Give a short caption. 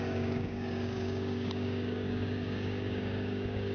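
Small boat's outboard motor running steadily at speed over a rushing noise.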